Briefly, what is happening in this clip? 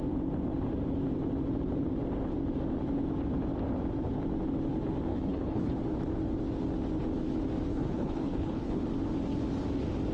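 Sea-Doo GTX 170 personal watercraft running under way, its engine holding a steady note over a haze of water and wind noise.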